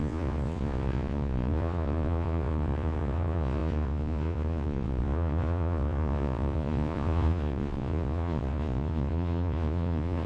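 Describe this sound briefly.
A 17 hp jet kayak's engine running steadily under way, a constant low hum with water rushing past.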